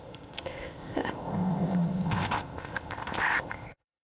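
Crackling, scraping rustle of dry grass stems brushing against the camera and its microphone, with scattered clicks and louder rustles in the second half, then cut off suddenly near the end.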